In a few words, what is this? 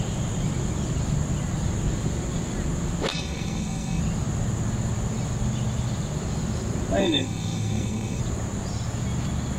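golf club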